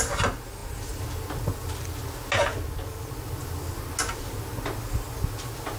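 Metal kitchen tongs clinking against a frying pan as pieces of meat are lifted out one at a time: three sharp clinks about two seconds apart with a few fainter ticks between, over a low steady hum.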